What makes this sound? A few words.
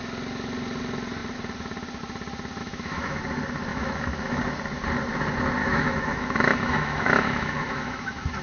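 motorcycle engine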